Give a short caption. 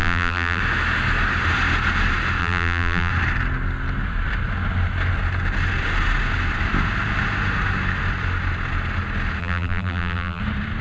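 Motorcycle engine running under way, with heavy wind noise on the microphone.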